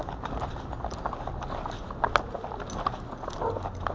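Footsteps of someone walking on a concrete sidewalk, heard from a body-worn camera, mixed with small knocks and rattles as it jostles. One sharper click comes a little past halfway.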